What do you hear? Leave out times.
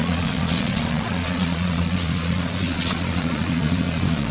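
Steady low hum of distant motor traffic.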